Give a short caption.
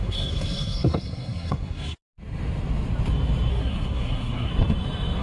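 Heavy knife chopping and shaving the rind of a raw jackfruit, a string of short sharp strokes, over a steady rumble of road traffic.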